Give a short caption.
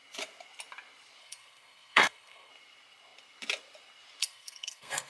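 Kitchen handling sounds: glass jars clink and knock on the counter, with sharp clicks.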